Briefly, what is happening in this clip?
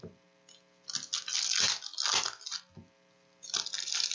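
Panini Select basketball card box and foil card packs being handled and opened by hand.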